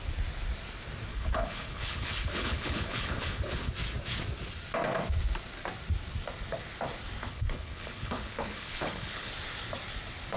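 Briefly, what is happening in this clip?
Diced pumpkin and crumbled gorgonzola sizzling in a hot frying pan, stirred with a wooden spatula.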